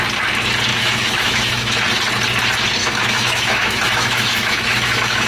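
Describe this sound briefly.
Food sizzling steadily in hot oil in an electric countertop deep fryer, over a steady low hum.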